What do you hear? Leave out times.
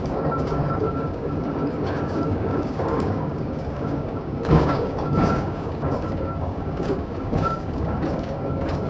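A 1915 Ringhoffer tramcar running on rails: a steady rumble of wheels and running gear with a thin high whine that comes and goes.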